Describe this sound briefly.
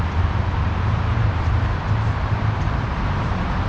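Steady rush of the rain-swollen Los Angeles River running fast over its rapids, with a low traffic rumble underneath.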